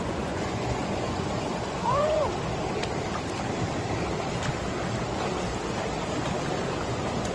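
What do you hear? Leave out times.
Mountain stream rushing over rocks in a steady, even wash of water noise.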